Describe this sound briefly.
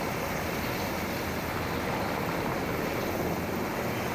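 Army Black Hawk twin-turbine helicopters running loud and steady at close range, with rotor and engine noise filling the air without letup.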